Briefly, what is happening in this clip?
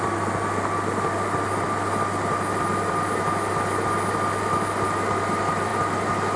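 Electric stand mixer running, its beater mixing thick cake batter.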